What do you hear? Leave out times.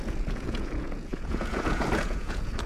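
Mountain bike descending a rough bike-park trail: tyres rolling over dirt and rocks, with frequent knocks and rattles from the bike over a steady low rumble.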